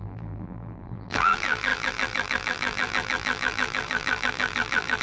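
A car engine is cranked over by its starter motor for about four seconds, starting about one and a half seconds in, with an even rhythm of about six compression pulses a second. It stops suddenly without the engine firing. This is a cranking vacuum test that the mechanic reads as showing good compression.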